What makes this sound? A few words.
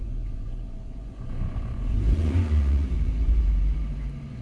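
car engine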